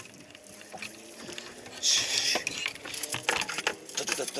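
Spinning reel being cranked on a fishing rod, its gears giving quick clicks and ticks that come thick in the second half. A brief hiss about two seconds in.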